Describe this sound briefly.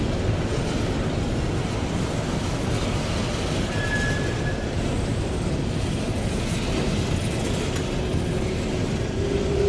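Empty steel coal hopper cars rolling past, wheels running steadily on the rails. Steel wheels squeal on the curve several times in a lower pitch.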